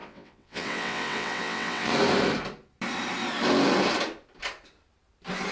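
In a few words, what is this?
power tool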